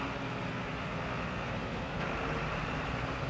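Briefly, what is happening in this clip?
Diesel farm tractors running as they drive past one after another, a continuous engine hum.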